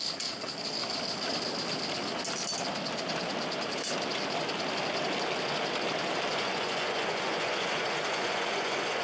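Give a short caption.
Accucraft gauge 1 live steam, gas-fired Southern Pacific M-6 model locomotive pulling away and running.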